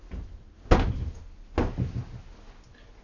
Sound effects > Objects / House appliances
People interaction noise - 3
NT5, objects, noise, noises, presence, Interaction-noise, stuff, person, room, XY, indoor, Rode, Tascam, FR-AV2, solo-crowd